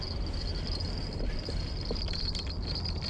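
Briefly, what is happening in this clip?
Spinning reel being wound in on a hooked fish: a steady whir from the reel.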